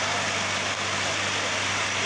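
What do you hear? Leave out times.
An engine runs steadily at idle with a constant low hum, under the chatter of a large crowd of voices.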